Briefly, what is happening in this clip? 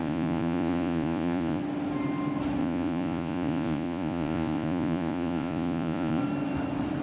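Rear-loader garbage truck's engine running at raised revs with a steady drone while the hydraulic cart tipper works.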